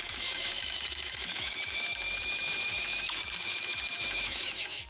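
Electric drill running at a steady speed with a whine, turning the shaft of a Sea-Doo 787 Mikuni oil pump in reverse to test that it pumps oil out of its nozzles. One short click sounds about three and a half seconds in, and the drill winds down and stops near the end.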